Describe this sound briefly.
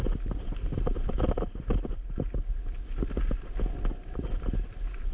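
Mountain e-bike riding over rough dirt and cracked slickrock: a steady low wind rumble on the microphone with frequent knocks and rattles from the tyres and bike jolting over the rock.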